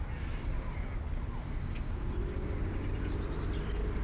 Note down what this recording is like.
in the morning time, the crickets in the nearby grass area and the constant traffic here esp. motorbikes in the distant, soundmap d - social ambiences and topographic field recordings